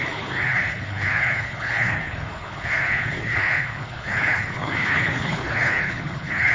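A crow cawing over and over: about ten caws, roughly one every half second or so, with a short gap about two seconds in.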